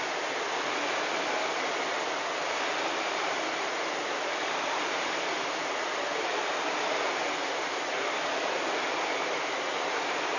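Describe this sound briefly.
Many Concept2 rowing machines' air-resistance flywheels spinning together in a continuous, even rush of air as the rowers pull steady strokes.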